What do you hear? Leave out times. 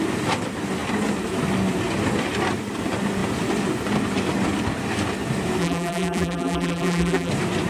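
Concrete mixer pump running, with gravel and sand sliding from its loading hopper into the mixing drum: a steady machine hum under a continuous rattle of stones.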